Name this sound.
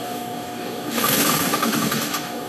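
sewing machine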